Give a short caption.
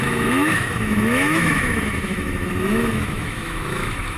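Snowmobile engine revving up and down over and over as the sled is ridden through deep snow.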